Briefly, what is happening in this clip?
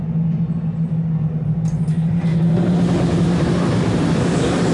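SEPTA Kawasaki light-rail trolley.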